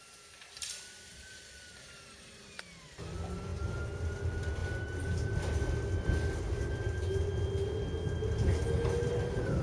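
Tatra articulated electric tram, heard from aboard, pulling away: its traction motors whine and rise slowly in pitch over the rumble of wheels on rail. This starts abruptly about two and a half seconds in, after a quieter opening with a faint whine and one sharp click.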